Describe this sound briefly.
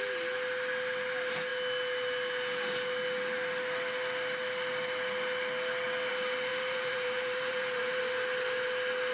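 A vacuum cleaner motor running steadily with a constant whine, pulling air through the drilled holes of a vacuum bed.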